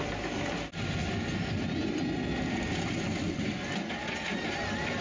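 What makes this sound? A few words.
horn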